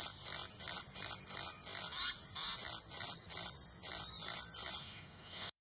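Steady high-pitched insect drone, pulsing at about three beats a second, cutting off abruptly near the end.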